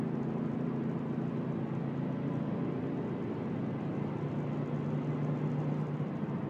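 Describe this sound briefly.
Cabin noise of a Subaru Impreza hatchback at highway speed.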